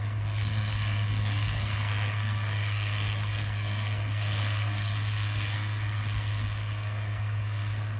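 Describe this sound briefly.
John Deere tractor's engine running steadily under load as it pulls a corn planter across the field: a constant low drone with an even hiss over it.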